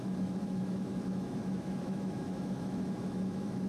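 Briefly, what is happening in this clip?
A steady, unchanging low mechanical hum with a fainter fixed higher tone above it.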